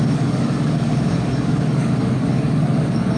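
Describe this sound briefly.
Ship's engines and machinery running, a steady low rumble without a break.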